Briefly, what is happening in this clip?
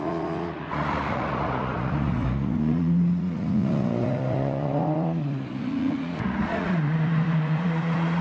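Several modified cars accelerating past one after another, engines revving up through the gears so that the pitch climbs and drops again with each car.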